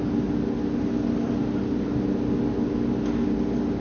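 Steady low background hum, with one faint click about three seconds in.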